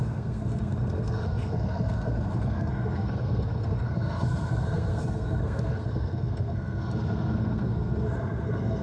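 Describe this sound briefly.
Loud, steady low rumble with no clear rhythm.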